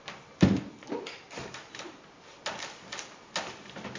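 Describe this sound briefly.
Footsteps and shuffling feet on a wooden platform: irregular knocks and thuds.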